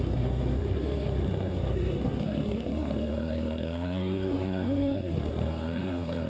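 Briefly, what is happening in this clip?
Delamont 500cc classic motocross bike's engine racing on a grass track, heard from on board the bike, with the revs repeatedly rising and falling under throttle.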